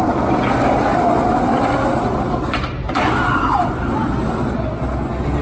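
Steady background hum and hiss of location ambience, with two sharp clicks a little after two and a half seconds in.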